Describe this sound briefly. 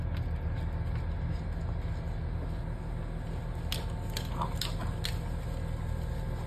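Dog chewing and mouthing a squeaky toy: scattered faint clicks and crinkles.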